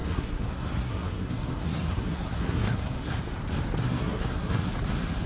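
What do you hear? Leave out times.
A car being driven.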